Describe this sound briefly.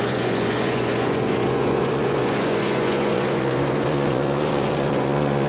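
Motorcycle engine heard from on board while riding, running steadily.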